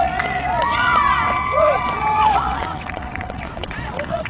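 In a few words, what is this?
cheering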